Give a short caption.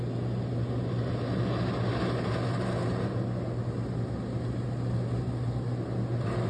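HydroMassage dry-hydrotherapy bed running.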